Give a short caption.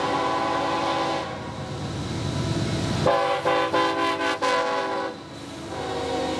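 Diesel locomotive air horn blowing.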